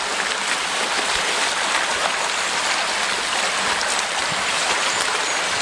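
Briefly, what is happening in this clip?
Steady hiss of rain and running water, with occasional short sharp taps.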